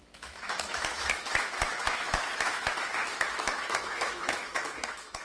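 Audience applauding, many hands clapping together. It builds about half a second in and fades out near the end.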